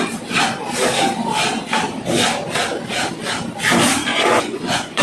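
Wooden spatula scraping and stirring semolina (rava) as it roasts in a frying pan: faint, repeated scraping strokes, about two a second.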